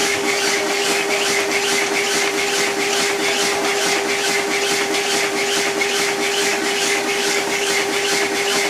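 Showman's steam road locomotive running on the spot to drive its dynamo, which lights its canopy bulbs: a rapid, even exhaust beat with a steady hum under it.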